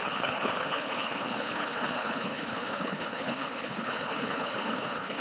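Backpacking camp stove burner running steadily at full flame, a constant hiss heating a pot of water for coffee.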